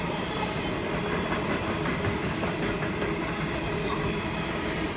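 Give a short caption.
Freight train wagons rolling past at speed.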